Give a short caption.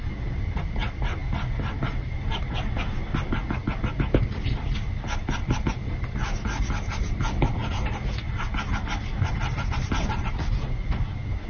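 Apple Pencil tip tapping and stroking on an iPad's glass screen: quick, irregular light clicks and scratches while drawing, over a faint steady hum.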